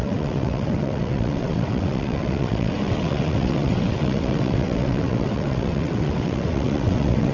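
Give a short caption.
Steady wash of ocean surf breaking on a sand beach, with wind buffeting the microphone.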